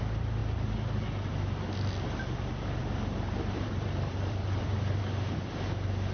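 Excursion boat's engine running steadily, a constant low drone, under a haze of wind and water noise.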